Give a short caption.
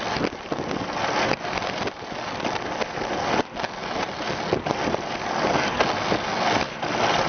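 Prototype 'Pursuit' hand-powered tadpole trike riding along asphalt: a steady rolling hiss from tyres and drivetrain, with frequent irregular clicks and rattles from the machine as the hand levers are worked.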